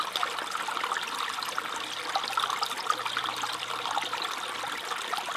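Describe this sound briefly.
Shallow brook babbling over pebbles and stones: a steady trickling and gurgling of running water.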